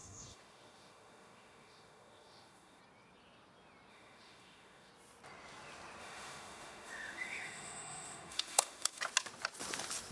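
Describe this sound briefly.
Outdoor ambience with a few bird chirps.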